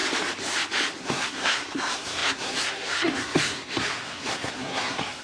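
A dishcloth rubbed back and forth in quick strokes over a molded bag shell, drying it after washing: rhythmic rubbing at about three strokes a second.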